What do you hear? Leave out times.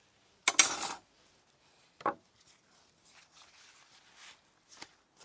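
Metal kebab skewer pulled out of lavash-wrapped grilled fish.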